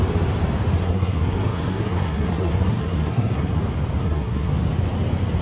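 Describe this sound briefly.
City street traffic.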